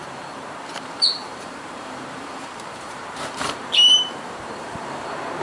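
Domestic canary giving two short call notes: a brief high chirp about a second in, then a longer, louder note about three and a half seconds in.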